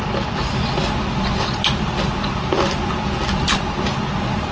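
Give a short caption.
Close-up eating sounds of a person chewing mango slices dipped in chili sauce: sparse sharp mouth clicks and smacks over a steady low hum.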